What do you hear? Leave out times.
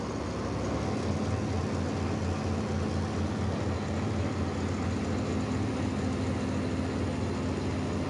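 Hydraulic double-press hay baler running steadily under power.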